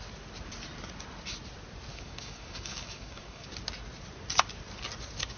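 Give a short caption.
Scissors snipping paper.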